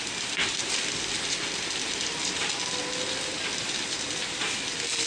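Sandwich frying in oil in a nonstick pan: a faint, steady sizzle, with a single click about half a second in.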